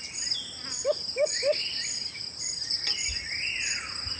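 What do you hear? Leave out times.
White-eared brown dove giving about five short runs of quick, low hooting notes, three to eight notes per run, over a steady high insect drone with other small birds chirping.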